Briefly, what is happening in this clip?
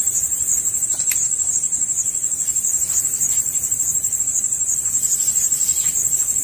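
A steady, high-pitched chorus of insects droning without pause.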